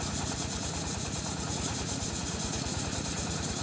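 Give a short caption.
Portable circular sawmill driven by a single-cylinder diesel engine, running steadily while its blade rips a large teak beam. A high cutting hiss rides over the engine's rapid firing, swelling several times as the log is pushed through.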